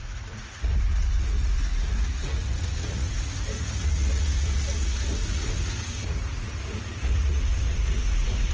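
N-scale model trains running on the layout track: a steady hissing rolling noise. A low rumble comes in suddenly about every three seconds.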